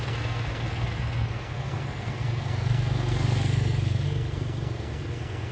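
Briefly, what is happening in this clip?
Street traffic: motor vehicle engines running close by as motorcycles and cars pass.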